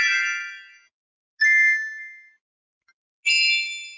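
Three bell-like chime notes, spaced more than a second apart, each struck sharply and ringing out to fade within about a second.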